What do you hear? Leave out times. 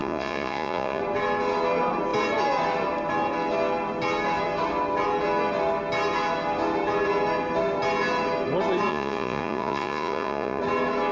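Serbian Orthodox cathedral bells ringing a festive peal in welcome: several bells struck rapidly and without pause, their tones overlapping and ringing on.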